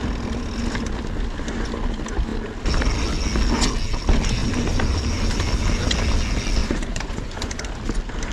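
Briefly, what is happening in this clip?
Mountain bike being ridden over dirt singletrack: tyres rolling and the bike rattling, with scattered sharp clicks and knocks. The rear hub buzzes in stretches while the rider coasts.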